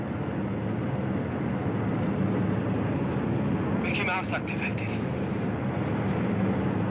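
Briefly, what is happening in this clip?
Steady drone of a World War II heavy bomber's piston engines, heard from inside the aircraft.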